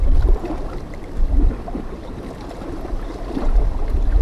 lake Koprinka, Bulgaria - Lake Koprinka 01'15
The sound of water in the peacefull lake Koprinka. Recorded with Zoom H1
27 August 2016